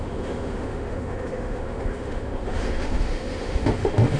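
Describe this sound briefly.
Honeybees humming steadily over an open hive.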